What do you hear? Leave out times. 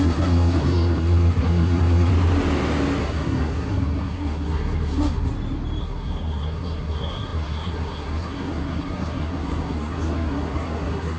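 Irish Rail diesel multiple-unit train pulling into a station platform.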